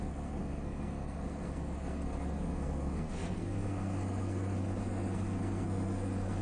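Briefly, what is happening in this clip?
Truck engine running steadily with road noise, heard from inside the cab.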